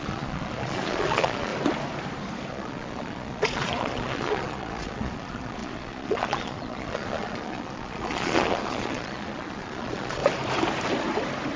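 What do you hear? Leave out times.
Waterside wind and water noise.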